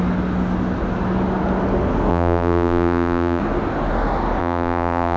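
Steady road traffic noise from a busy street: car engines and tyres going by, with an engine hum that holds steady for the first half and changes pitch partway through.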